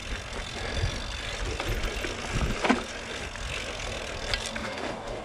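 Mountain bike riding along dirt singletrack: steady tyre and bike rattle over the ground with a low rumble, broken by a few sharp knocks from bumps.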